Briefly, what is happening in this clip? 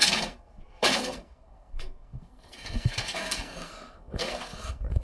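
A small muck rake scraping wood-shavings bedding across a rubber-matted stable floor, in short irregular strokes, with a few dull knocks.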